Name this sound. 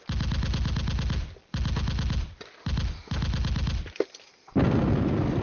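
gunfire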